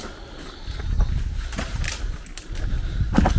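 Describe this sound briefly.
Footsteps over loose stone rubble and through undergrowth, with an uneven low rumble on the microphone and a few sharp clicks and snaps underfoot.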